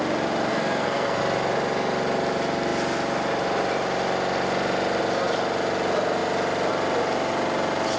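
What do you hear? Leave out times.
A motor or engine running steadily with an even, unchanging hum, with a few faint ticks over it.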